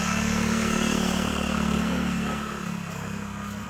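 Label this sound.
engine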